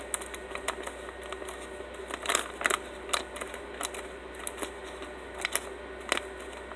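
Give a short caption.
A white plastic poly mailer bag crinkling as it is handled and cut open with scissors, in irregular rustles and snips.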